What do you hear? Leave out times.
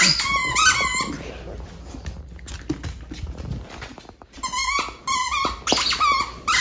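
Squeaker inside a plush duck dog toy squeaking as a terrier bites and chews it.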